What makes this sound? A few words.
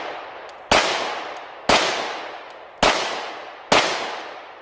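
pistol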